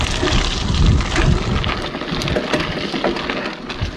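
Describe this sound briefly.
Mountain bike riding down a dirt forest singletrack: knobby tyres rolling over dirt, leaves and roots, with frequent sharp rattles and clicks from the bike over bumps.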